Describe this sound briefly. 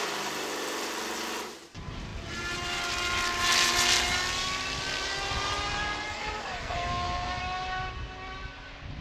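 Matra MS670B's 3-litre V12 revved in four quick sharp throttle blips. After a cut.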